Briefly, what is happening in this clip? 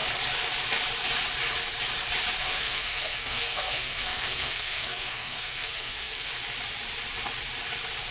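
Food stir-frying in a hot pan: a dense, steady sizzle with scattered clicks and scrapes as it is stirred.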